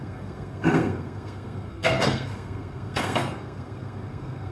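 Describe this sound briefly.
Cookware clatter: a pan and metal utensils knock a few times.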